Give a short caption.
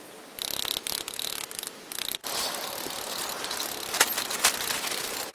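Rustling of tent fabric and camping gear being handled while a tent is pitched, in irregular bursts.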